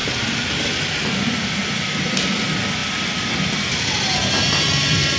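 Battery-powered Brio toy trains running on wooden track: a steady whir of small electric motors and wheels rolling on wood, with a single click about two seconds in.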